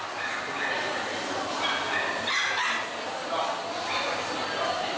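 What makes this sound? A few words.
dog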